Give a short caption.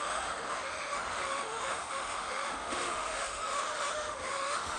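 A flock of chickens clucking and calling together in a steady, dense din.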